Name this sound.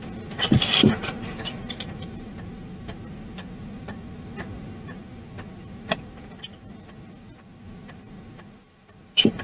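handling clicks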